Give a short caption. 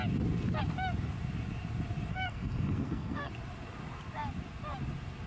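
A group of swans calling.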